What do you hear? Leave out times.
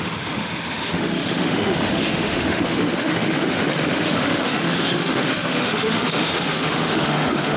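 Diesel dump truck engines and the trucks moving over a dirt fill site.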